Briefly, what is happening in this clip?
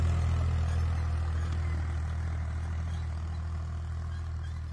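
Tractor diesel engine running steadily under load while pulling a disc plough through the soil.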